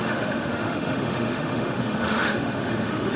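A large audience of delegates laughing and murmuring all at once, a steady wash of crowd laughter filling a big assembly hall.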